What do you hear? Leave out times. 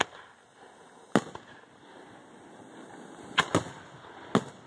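Aerial firework shells bursting: about a dozen sharp bangs at irregular intervals, some in quick pairs, over a steady background hiss.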